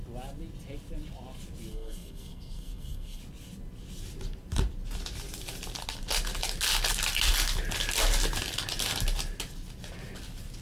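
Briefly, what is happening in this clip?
A foil trading-card pack being torn open.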